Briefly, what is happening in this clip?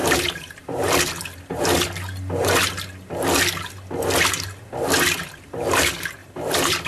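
Mueller Energy 8 kg top-load washing machine agitating a small load of whites at low water level.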